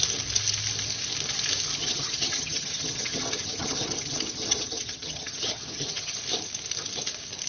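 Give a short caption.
Egg and sliced shallots frying in hot oil in an aluminium wok, a steady crackling sizzle, with a wooden spatula stirring and scraping the pan.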